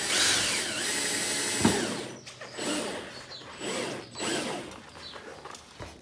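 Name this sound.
drill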